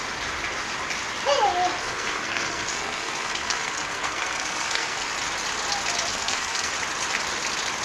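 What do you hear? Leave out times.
Steady rain falling on wet ground, a dense patter of drops throughout.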